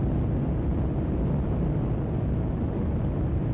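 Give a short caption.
Victory Hammer's V-twin engine running steadily at cruising speed, with wind and road noise, picked up by a recorder in the rider's pocket.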